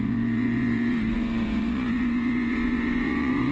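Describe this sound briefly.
Aprilia sport motorcycle's engine heard from on board under hard riding.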